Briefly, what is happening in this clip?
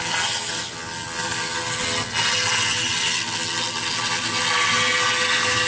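A CNC milling machine's end mill cutting into a block of Japanese cedar, a rough, uneven grinding and chipping noise.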